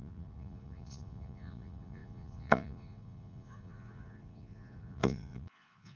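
A thrown knife strikes the target with a single sharp thunk about halfway through, over a faint steady low hum. A second short click with a brief ring follows near the end.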